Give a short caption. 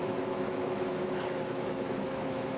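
Interior sound of a 2011 Gillig Advantage transit bus with a Cummins ISL9 diesel and Allison B400R automatic transmission pulling away from a stop: a steady engine drone.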